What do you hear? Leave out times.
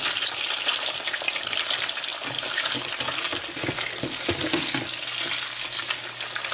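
Eggs frying in hot fat in a nonstick skillet: a steady crackling sizzle, with the scrape and knock of a slotted spatula working under the eggs to flip them.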